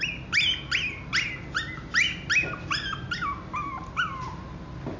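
Chihuahua puppy whining in a quick run of about a dozen high-pitched yips, each swooping up and then trailing off, stopping shortly before the end.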